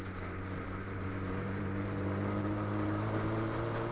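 A 2011 Suzuki Hayabusa's 1340 cc inline-four engine heard from on board, pulling steadily under throttle, its pitch rising slowly as the bike gathers speed, over a steady rush of wind.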